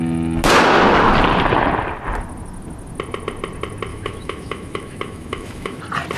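A single pistol shot about half a second in, loud and sudden, with a long echoing tail that dies away over about a second and a half.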